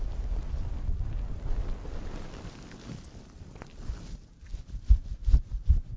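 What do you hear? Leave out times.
A soapy natural sea sponge squeezed and rubbed in lathered hands, giving wet squishing and rustling.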